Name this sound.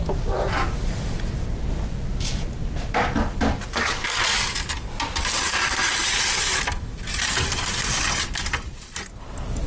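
baking tray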